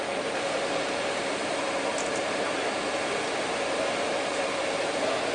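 Manitou MTH 10225 L telehandler running steadily while its tyre clamp tilts a large mining tyre: an even machine drone with a constant mid-pitched whine.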